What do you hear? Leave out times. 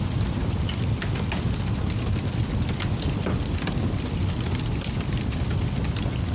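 Steady ambient noise, heaviest in the low end.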